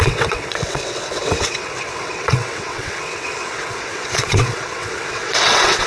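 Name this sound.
handling noise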